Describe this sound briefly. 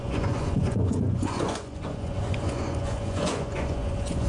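Hands in nitrile gloves fiddling with small fuel-system parts at a workbench: scattered light clicks, knocks and rubbing as the parts are handled, over a faint steady hum.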